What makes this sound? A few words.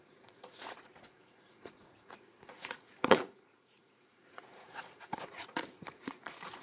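slime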